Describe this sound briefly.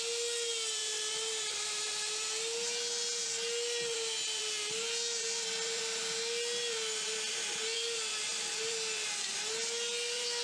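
Handheld rotary tool with a brass wire wheel running against steel pliers. Its motor whines steadily, the pitch dipping briefly again and again as the brush is pressed onto the metal, over a steady scrubbing hiss.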